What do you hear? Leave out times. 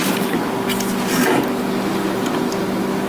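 Small front-panel connector wires and their plastic plugs being handled over a motherboard, giving a few short rustles and light knocks, over a steady background hum.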